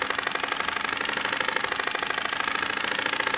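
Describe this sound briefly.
A machined metal spinning disc whirling down on its edge on a glass tabletop, like an Euler's disk.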